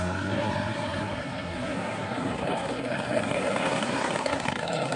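Sport motorcycle pulling away and riding past close by. The engine rises in pitch as it accelerates, then runs on steadily and loudly as it passes.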